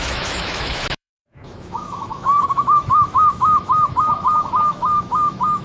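A steady rain-like hiss that cuts off after about a second and a half, then, after a brief gap, a bird chirping a fast run of short, even, rising-and-falling notes, about three or four a second.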